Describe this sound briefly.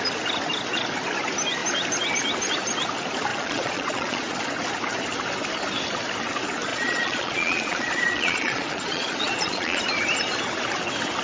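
Steady rush of flowing water, like a stream, with small birds chirping now and then over it.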